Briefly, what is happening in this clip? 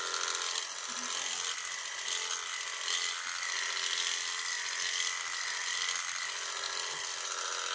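Corded electric sheep-shearing handpiece running steadily as it clips through a sheep's fleece, a continuous motor buzz.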